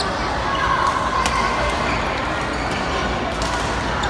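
Badminton rally: rackets striking the shuttlecock, a few sharp knocks spaced irregularly, over the hum of voices in the hall.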